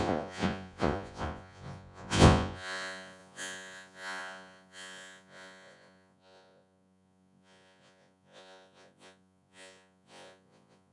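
Several heavy thuds mixed with a woman's sharp gasps, ending in one loud slam about two seconds in; then her ragged gasping breaths fade into faint, broken sobbing.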